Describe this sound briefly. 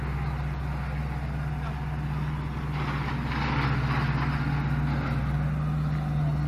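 A tractor engine running with a steady low drone as the tractor drives along a field track.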